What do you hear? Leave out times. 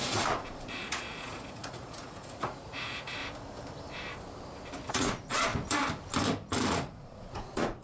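Tapping on Galvalume steel roofing sheet.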